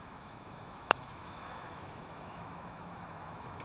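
A single sharp click of a putter striking a golf ball about a second in, over a steady high insect drone.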